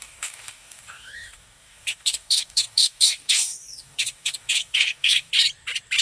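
Newborn pig-tailed macaque crying in distress: a few rising squeals about a second in, then a fast run of short, shrill screams, about three or four a second, with one longer scream in the middle.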